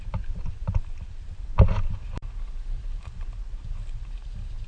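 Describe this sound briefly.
Footsteps on dry fallen leaves and a dirt trail: irregular crunches over a steady low rumble.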